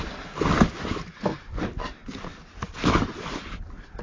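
A few separate knocks and clunks with rustling and footsteps, as the pop-top roof of a Toyota Land Cruiser troop carrier is handled and closed up.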